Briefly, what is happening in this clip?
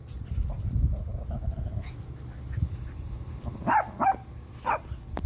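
Small dogs play-fighting and barking.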